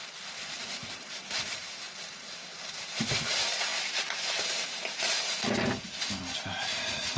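Thin plastic produce bag crinkling and rustling as it is handled and Brussels sprouts are pulled out of it, with sharp crackles and the loudest burst of rustling about five and a half seconds in.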